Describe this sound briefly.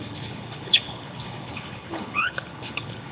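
Birds chirping.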